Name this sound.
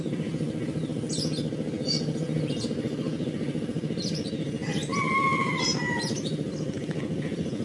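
engine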